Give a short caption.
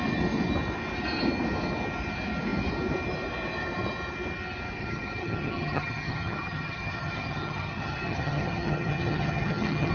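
Freight train of container well cars rolling past a grade crossing: steady wheel-on-rail rumble with clicks over the rail joints.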